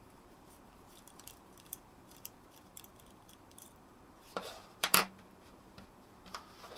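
Small clicks and taps of fingers handling the parts of a DJI Air Unit module, its metal case and circuit board, with a few louder sharp clacks close together about five seconds in.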